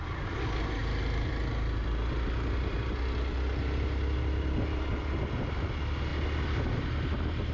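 Hero Xpulse 200's single-cylinder engine running steadily as the motorcycle is ridden along a road, with wind rushing over the microphone.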